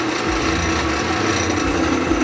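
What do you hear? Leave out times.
A turning tool cuts a spinning mountain ash (rowan) blank on a wood lathe, a loud, continuous scraping hiss of wood being shaved away over a steady hum.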